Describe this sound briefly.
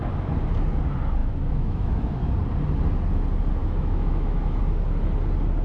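Semi tractor's diesel engine running steadily at low speed, heard inside the cab as the truck creeps through the yard.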